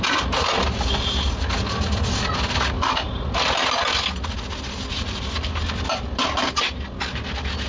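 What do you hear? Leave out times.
Steel utensils being hand-washed in a stainless steel sink: a soapy sponge scrubber rubbing over steel plates and bowls, with frequent sharp clinks and clatters as the metal dishes knock together, a few left briefly ringing.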